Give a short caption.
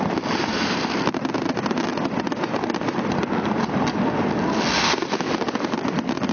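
Aerial fireworks display: a continuous barrage of bangs from shells bursting overhead, with several louder spells of high crackling.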